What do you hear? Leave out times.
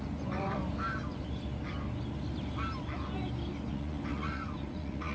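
Ducks quacking again and again in short calls, over a steady low rumble.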